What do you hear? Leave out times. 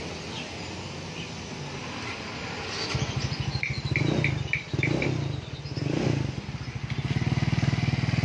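Yamaha Xeon scooter's 125 cc single-cylinder engine idling through an opened-up (bobok) muffler, with a bassy, mellow note.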